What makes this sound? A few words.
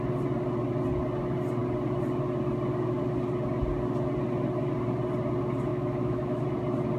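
machine hum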